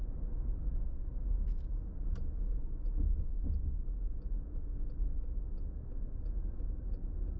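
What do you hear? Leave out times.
Cabin sound of a 2020 Chrysler Pacifica Hybrid on the move: steady low road rumble with a faint whine from the hybrid drive motor.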